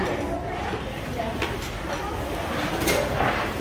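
Background chatter of many people talking at once in a large, echoing hall, with a sharp knock of handled items about three seconds in.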